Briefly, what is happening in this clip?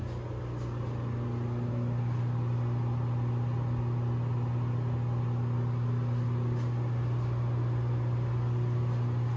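Bathroom ceiling exhaust fan running with a steady low hum.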